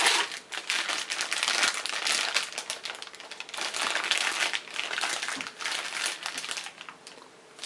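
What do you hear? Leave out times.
Plastic packaging bags crinkling and rustling as they are handled and opened, in long crackly bursts with short pauses between them.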